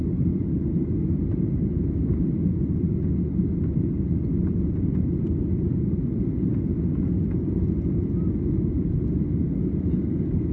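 Steady low rumble of a jet airliner's engines and rushing air, heard from inside the passenger cabin during the climb after takeoff.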